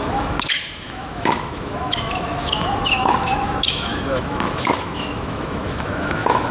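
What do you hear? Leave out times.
Tennis balls struck by racquets and bouncing on a hard court during groundstroke play.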